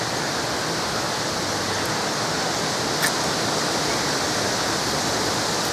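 Steady hiss of outdoor background noise, with one light click about three seconds in.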